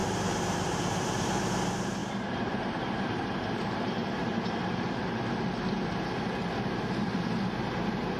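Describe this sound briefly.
Hanson aggregate hopper wagons of a freight train rolling past on the through line: a steady, loud rumble of steel wheels on the rails.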